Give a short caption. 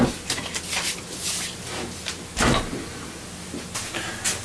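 Handling knocks and clacks as a hook-and-loop interface pad is fitted to the backing pad of a Bosch GET 75-150 random-orbit sander and the tool is moved on the workbench.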